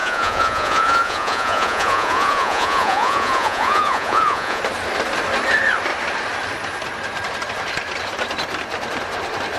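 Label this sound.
steam whistle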